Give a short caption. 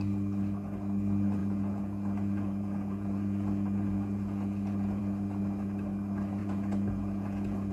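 Front-loading washing machine running a wash: a steady motor hum under the swish of wet clothes tumbling in the turning drum.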